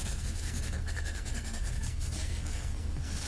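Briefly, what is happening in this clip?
Coloring on paper: quick, steady back-and-forth strokes scratching and rubbing across the sheet as a drawing is shaded.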